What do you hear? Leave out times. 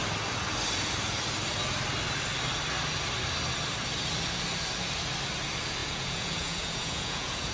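Traffic on a rain-wet street.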